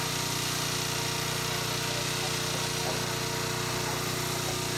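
A machine running steadily nearby: a constant loud drone with a low hum under a broad hiss.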